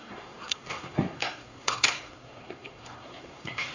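Sharp clicks and crinkles from a stiff playing card being bent and handled: a handful in the first two seconds, fainter ones after.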